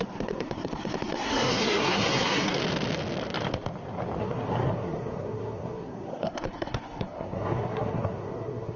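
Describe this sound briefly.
Fireworks display.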